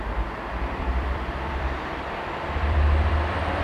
Heinrichstr. - PASSENGER TRAIN, Train Station, Hameln
Passenger Train sound recorded on the train station in Hameln.
TASCAM DR100-MK3
LOM MikroUSI Microphones
Landkreis Hameln-Pyrmont, Niedersachsen, Deutschland, 24 April 2021, 19:50